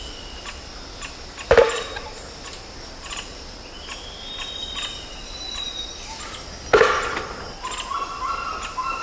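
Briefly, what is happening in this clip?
Tropical forest ambience with several birds giving drawn-out whistles.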